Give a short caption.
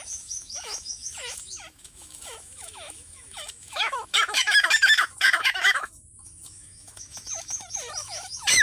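Grey francolins calling.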